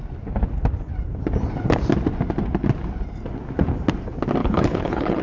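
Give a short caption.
Aerial firework shells bursting in a dense barrage: many sharp bangs in quick, irregular succession over a continuous low rumble.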